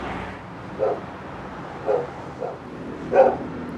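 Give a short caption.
A dog barking, four short barks at uneven intervals.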